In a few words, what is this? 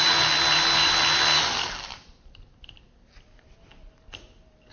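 electric ratchet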